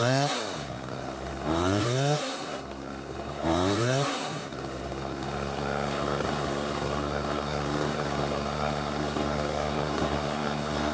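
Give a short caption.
McCulloch Mac 3200 two-stroke chainsaw revved in four quick blips of the throttle.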